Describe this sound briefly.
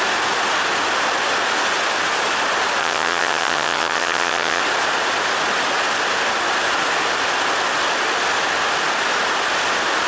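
Steady rush of fast-flowing water from a stream or waterfall.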